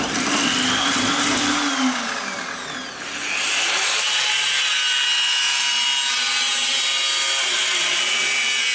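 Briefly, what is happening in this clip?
Drill press boring through sheet steel: a steady motor hum under a bit squealing in rising and falling pitch.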